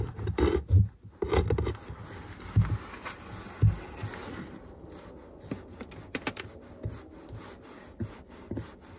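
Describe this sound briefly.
Metal hive tool scraping and picking at beeswax comb cells, prying dead bees out of a dead-out colony's frame.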